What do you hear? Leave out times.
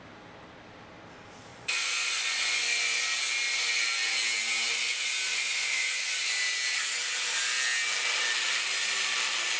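Angle grinder with a cut-off wheel cutting through AEB-L steel bar stock.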